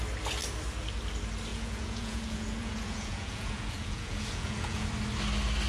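Fishing boat's engine running with a steady low hum, growing louder about five seconds in. A single sharp click comes about two-thirds of half a second in.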